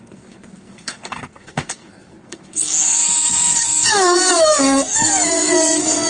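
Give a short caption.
A few light handling clicks.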